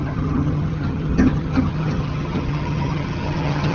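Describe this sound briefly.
Low rumble and hum of Keikyu electric trains at a depot.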